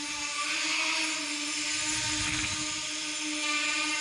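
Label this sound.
quadcopter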